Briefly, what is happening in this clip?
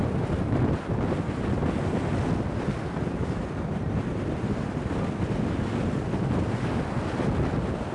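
Wind buffeting the microphone of a camera held outside a moving car, a steady rush of noise.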